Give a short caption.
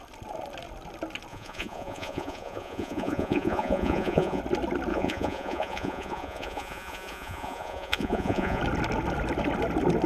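Scuba diver's regulator breathing heard underwater.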